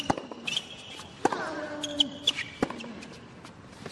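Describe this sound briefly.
Tennis rally on a hard court.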